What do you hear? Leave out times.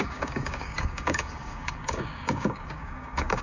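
Plastic dash trim being pried loose with a flathead screwdriver.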